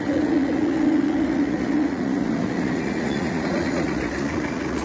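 A bus engine running as the bus drives past close by, a steady hum over tyre and road noise.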